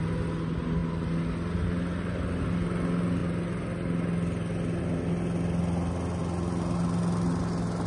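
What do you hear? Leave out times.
Toro ProStripe 560 walk-behind rotary mower running steadily under load as it cuts Kentucky bluegrass very short, its engine a constant even hum.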